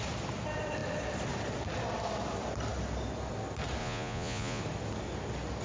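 Four sharp smacks of a volleyball about a second apart, with players' voices faintly in the background.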